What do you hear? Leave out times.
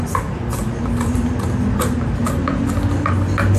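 Golden retriever licking whipped cream from a small paper cup: an irregular run of quick, wet licks and tongue smacks, some knocking the cup.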